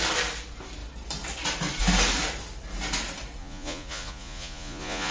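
Handling noise from assembling a kitchen cabinet: several second-long scraping, rustling swells with a few light knocks and clinks between them.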